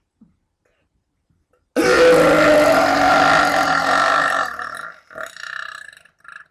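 A woman's long, loud, deliberate burp, lasting about two and a half seconds and starting suddenly about one and a half seconds in. It comes from air she swallowed on purpose to fill her stomach. A few shorter, fainter sounds trail after it near the end.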